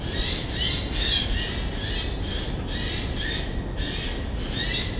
Soundscapes > Nature
A heron in the Foix River Park, Baix Penedès, Catalonia, Spain. Recorded with a ZOOM H2n recorder.